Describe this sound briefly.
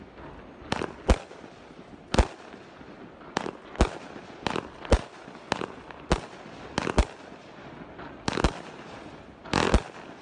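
'3 Little Pigs' consumer fireworks cake firing aerial shots.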